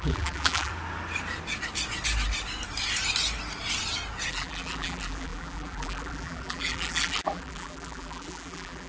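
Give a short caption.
A wire whisk beating milk in a saucepan.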